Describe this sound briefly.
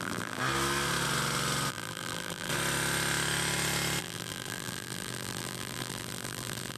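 Portable fire pump's engine running loud and steady under load.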